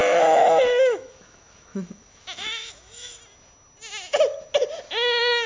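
Baby fussing and crying: a long high cry that breaks off about a second in, a few short whimpering cries, then another long cry near the end.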